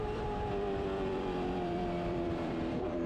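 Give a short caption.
Late Model Stock race car's V8 engine at racing speed, heard from inside the cockpit.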